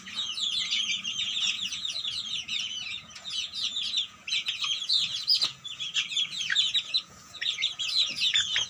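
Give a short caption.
Young kampung chickens (Indonesian native chickens) in a cage peeping and chirping without pause: a dense, high-pitched chatter of many birds at once.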